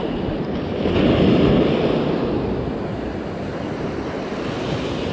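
Small sea waves breaking and washing up a sandy beach, with wind on the microphone; one wave surges louder about a second in.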